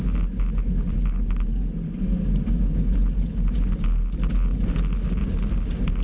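Subaru rally car at speed on a gravel stage, heard from inside the cabin: the engine runs hard under a heavy low rumble, with many short clicks of gravel striking the car's underside. The sound eases briefly about one and a half seconds in.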